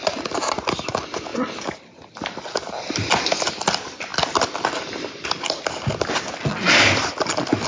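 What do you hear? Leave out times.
Scattered sharp clicks, taps and crinkling as a small cardboard box and a die-cast toy car are handled on a granite countertop.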